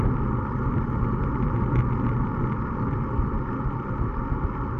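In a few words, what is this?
wind noise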